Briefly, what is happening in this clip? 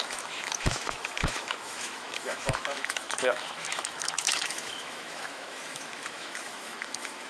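Footsteps and the knocking and rustling of gear against a chest-worn body camera as its wearer moves.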